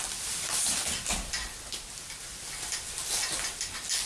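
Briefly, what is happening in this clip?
An eagle on a gloved fist flapping and shuffling its wings: irregular feather rustles and wingbeats with scattered sharp clicks.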